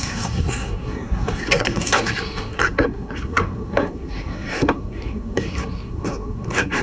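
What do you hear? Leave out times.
Rubbing and light clicks of a plastic cutting mat being slid into place against the rollers of a Cricut cutting machine.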